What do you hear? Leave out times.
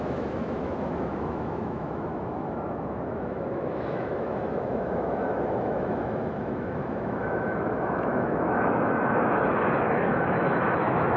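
Boeing 767-300 airliner on final approach, the rush of its two jet engines growing louder as it draws near.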